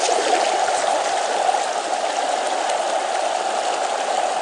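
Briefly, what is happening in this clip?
Shallow rocky river running over stones: a steady rush of water.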